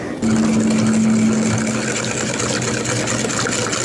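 Wire balloon whisk beating yogurt into melted butter and sugar in a glass bowl: a fast, even clatter of the wires against the glass, starting about half a second in.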